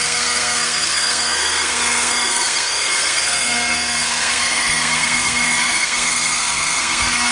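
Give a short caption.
Roban radio-controlled scale H145 helicopter hovering and slowly manoeuvring: a steady whine from its motor and rotors with a rotor whir underneath.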